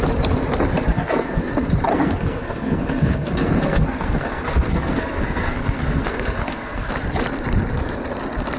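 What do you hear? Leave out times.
Wind buffeting the microphone, with irregular rattles and knocks from riding fast over a rough, bumpy trail.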